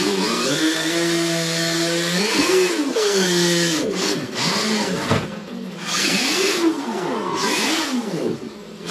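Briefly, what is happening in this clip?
An RC car's engine sound simulator playing a Nissan RB26 straight-six through a small onboard speaker.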